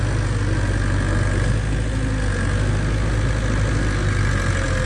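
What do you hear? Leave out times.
Heavy diesel engine of a bulldozer running steadily, with a low, even engine note.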